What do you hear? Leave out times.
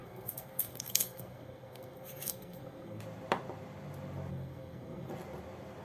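Chef's knife slicing garlic cloves on a cutting board.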